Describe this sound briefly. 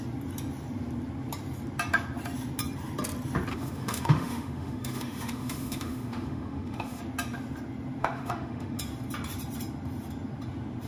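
Metal teppan spatulas scraping and clicking on a steel teppanyaki griddle as the rendered minced fat is scraped off the hot plate, with a few sharper clacks scattered through. A steady low hum runs underneath.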